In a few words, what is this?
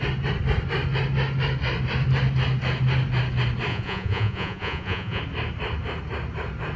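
model train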